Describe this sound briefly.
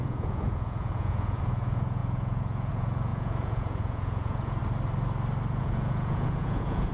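Can-Am Spyder RS-S three-wheeler's V-twin engine running under way in city traffic.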